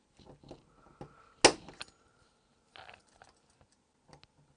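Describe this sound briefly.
Small clicks and taps of a die-cast toy car base and its axles and wheels being handled, with three sharp snaps of a spring-loaded punch, which the restorer calls his little impact driver, closing the axle crimp tabs.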